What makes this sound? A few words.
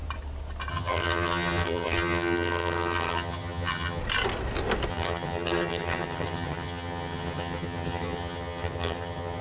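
horn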